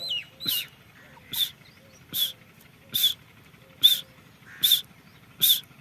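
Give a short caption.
Female grey francolin (desi teetar) calling from a cage.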